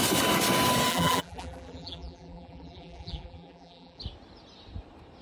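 Shop vacuum running, its hose sucking up dirt and debris with a steady whine and small rattling clicks; it stops abruptly about a second in. Quiet outdoor background follows, with a few faint bird chirps.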